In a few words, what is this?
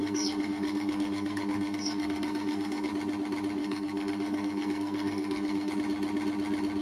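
chick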